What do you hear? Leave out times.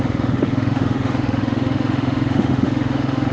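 Motorcycle engine running as the bike rides over a loose gravel riverbed, heard from the rider's seat.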